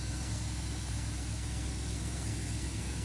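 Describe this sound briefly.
Square-body Chevrolet C10 pickup's engine idling steadily, its exhaust running through newly fitted down pipes.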